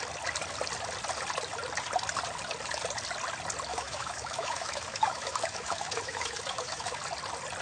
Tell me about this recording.
Went out for a walk with my recording gear to a woods not far from my home. Due to the amount of rain we have had recently there is quite a lot of water running off the fields and it has created a few extra streams in this woods, which are usually dry in the summer. I found a nice little spot to record the trickling of the water. Weather - Cold, Dry, partly cloudy and a light breeze, Microphone - 2 x DPA4060, Recorder - Sound Devices Mixpre-D & Tascam DR100